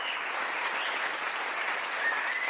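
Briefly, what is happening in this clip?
Theatre audience applauding steadily, a dense clapping that breaks out all at once and holds at an even level.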